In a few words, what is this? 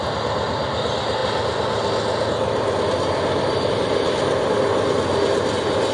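freight train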